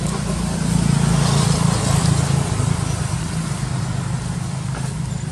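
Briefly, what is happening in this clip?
A motor vehicle passing by.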